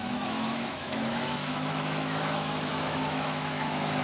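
Drag car engine held at high, steady revs during a burnout. It dips briefly about a second in, then holds at a constant pitch while the rear tyres spin and smoke.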